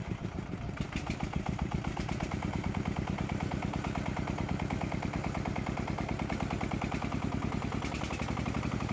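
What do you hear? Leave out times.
Single-cylinder diesel engine of a two-wheel walking tractor pulling a loaded firewood trailer, running with a steady, even beat.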